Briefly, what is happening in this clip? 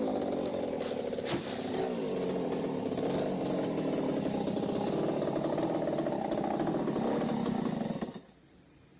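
Two-stroke chainsaw cutting a felled coconut palm trunk. Its engine note runs steady at high revs.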